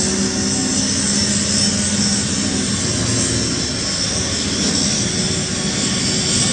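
Diesel machinery of harbour dredging works running steadily: an excavator on a pontoon working beside a floating dredge pipeline. It makes a low, even engine hum with a constant tone.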